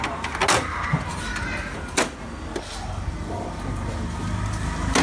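Plastic covers of an HP Color LaserJet Pro MFP M177fw colour laser printer being shut by hand: three sharp clacks spread over a few seconds, over a low steady hum.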